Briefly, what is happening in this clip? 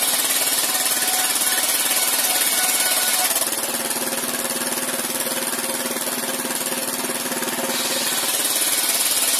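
Engine-driven circular sawmill ripping planks.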